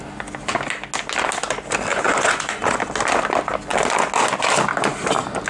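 Clear plastic bag of scanner cables crinkling as hands lift and turn it over: a dense run of irregular crackles.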